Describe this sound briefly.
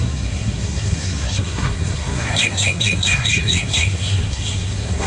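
Small birds chirping outdoors.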